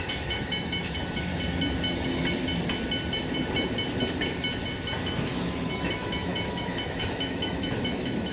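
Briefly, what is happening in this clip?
Freight train rolling through a grade crossing: tank cars clatter past.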